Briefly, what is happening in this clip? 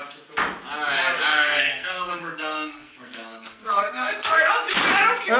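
Men's voices exclaiming around a card table, unclear as words, with a few sharp knocks or slaps.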